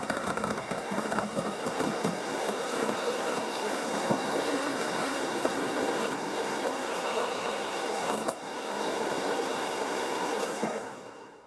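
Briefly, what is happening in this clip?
Electric hand mixer whisking egg whites into foam in a glass bowl, running steadily.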